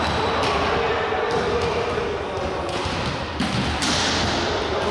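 Volleyball being hit and thudding during a rally in a large gym hall: several sharp ball strikes a second or so apart, over a steady background of players' voices and movement.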